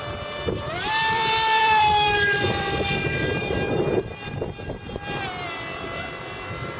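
Radio-controlled model plane's motor and propeller whining as it flies overhead: the pitch jumps up about half a second in, is loudest for a second or two, slides slowly down and drops again about five and a half seconds in, then holds steady. Low wind rumble on the microphone underneath.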